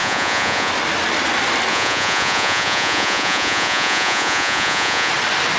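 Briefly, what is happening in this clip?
Electric post-war model diesel locomotive pulling a train of cars: a few clicks and knocks.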